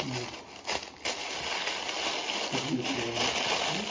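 Tissue paper rustling and crinkling as it is pulled out and crumpled by hand, with a few sharper crackles about a second in.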